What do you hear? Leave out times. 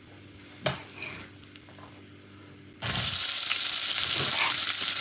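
Knife chopping a red onion on a wooden chopping board.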